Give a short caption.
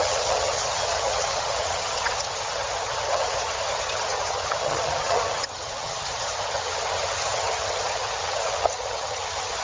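A steady rushing hiss, with scattered faint clicks and a few short rising chirps.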